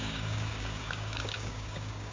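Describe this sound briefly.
Bicycle ridden over a muddy, leaf-covered dirt track: tyres rolling through mud and fallen leaves, with scattered ticks and rattles from the bike.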